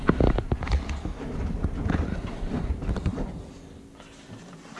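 Top-loading washing machine running, a low rumble with irregular knocks that ease off about three and a half seconds in.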